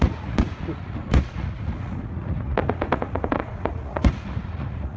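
Aerial fireworks shells bursting. Three separate bangs come in the first second and a half. About three seconds in there is a quick run of crackling pops, and one more bang follows near the end.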